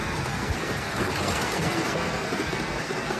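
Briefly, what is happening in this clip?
Ride-on miniature railway train running along its track: a steady rushing rumble with a dense rattle from the wheels on the steel rails.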